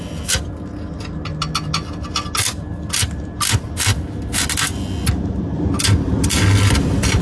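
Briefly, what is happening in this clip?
Stick (electric arc) welding.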